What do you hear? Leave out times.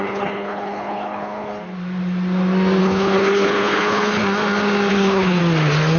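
Lada 2107 rally car's four-cylinder engine running hard at high revs, mostly steady in pitch, with several brief dips where the revs drop and climb again. The sound breaks off and resumes sharply a few times.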